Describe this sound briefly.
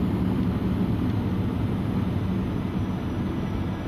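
Light aircraft's engine and rushing air heard from on board during the final approach and landing: a steady low drone with faint tones that slowly gets quieter.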